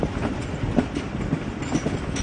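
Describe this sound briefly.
Passenger train's wheels rolling over the track, heard from on board: a steady rumble with frequent, irregular clicks and clacks from the rail joints.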